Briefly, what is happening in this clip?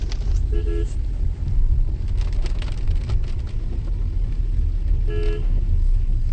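Car driving on a wet road, its engine and tyres making a steady low rumble.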